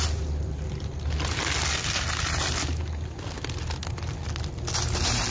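Dry leaf mulch rustling and crinkling as compost is scattered over it by a gloved hand, in three separate bouts of rustling.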